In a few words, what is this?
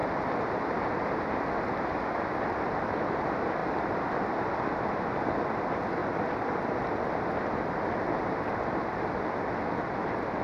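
rain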